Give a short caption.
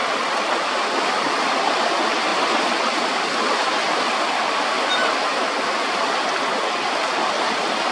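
Steady noise of wind and lapping shallow water, with no bird calls standing out.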